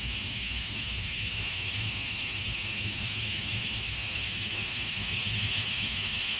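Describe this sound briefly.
Steady hiss of steam escaping at the weighted vent of a 5-litre aluminium pressure cooker on a gas burner, as pressure builds toward its first whistle.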